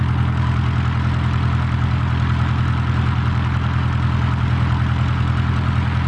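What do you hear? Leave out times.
Avid Flyer kit plane's engine idling steadily on the ground, with the propeller turning over at low speed and no change in pitch.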